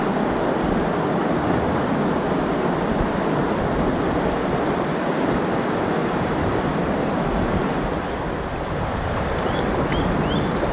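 Shallow river running fast over a stony riffle, a steady rush of water close to the microphone. About nine and a half seconds in, three faint short high chirps sound above it.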